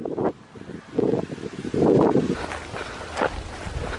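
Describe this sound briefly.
Footsteps outdoors, heard as irregular low thuds.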